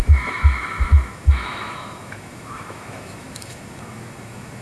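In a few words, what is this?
patient simulator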